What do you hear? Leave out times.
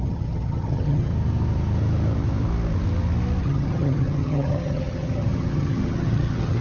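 ATV engine running steadily at low speed close to the microphone while the quad rides through shallow river water.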